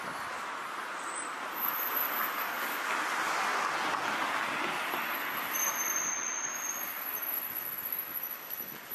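Street traffic: a car driving past, its tyre and engine noise swelling to a peak about three and a half seconds in, then fading away.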